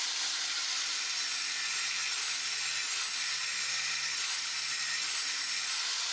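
Small electric angle grinder running at full speed with its disc grinding against a steel pipe: a loud, steady high-pitched whine over a scraping hiss.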